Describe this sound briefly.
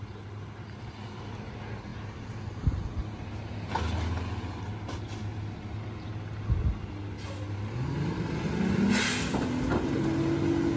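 Split-body rear-loader garbage truck's diesel engine idling.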